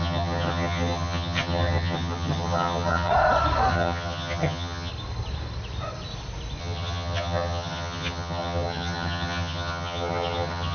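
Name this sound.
poultry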